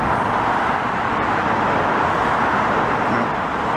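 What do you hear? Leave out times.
Steady rushing noise of road traffic passing close by.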